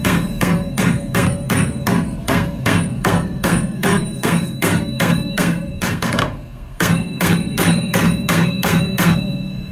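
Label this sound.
hammer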